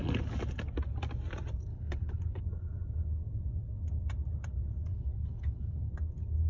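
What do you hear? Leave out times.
Steady low rumble of a car cabin, with scattered sharp ticks from an African grey parrot's beak working an almond held in its foot.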